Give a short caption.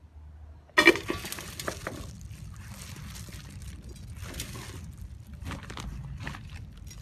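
Potting soil being scooped by a gloved hand into two metal tins: a crunching, rustling scrape of soil with irregular louder knocks against the tin.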